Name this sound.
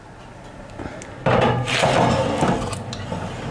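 baking pan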